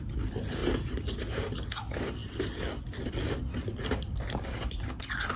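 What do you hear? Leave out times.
Close-miked chewing of crunchy, powdery ice chunks: a dense, irregular run of crunches that carries on without a break.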